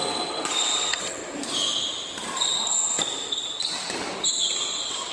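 Badminton rally: court shoes squeaking in short high-pitched chirps on the hall floor as the players move, with sharp racquet hits on the shuttlecock.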